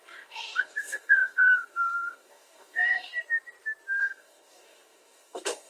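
A person whistling a tune in two short phrases, then one sharp knock near the end.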